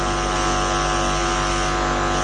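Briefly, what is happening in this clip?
Steady electrical hum and buzz, made of many unchanging tones, with no speech.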